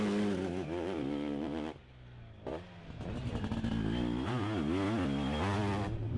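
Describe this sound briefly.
Sidecarcross outfit's motocross engine revving hard, its pitch repeatedly climbing and falling through throttle changes and gear shifts. The sound drops away sharply several times between passes.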